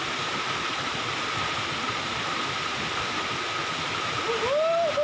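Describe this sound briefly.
Steady rush of a waterfall and stream pouring over rock, with a thin steady high whine over it.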